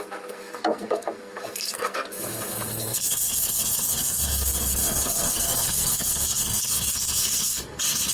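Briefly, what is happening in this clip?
Sashimi knife (yanagiba) blade being worked by hand across a wet 400-grit whetstone.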